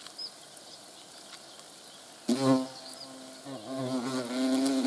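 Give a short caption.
European hornets' wings buzzing in flight at close range.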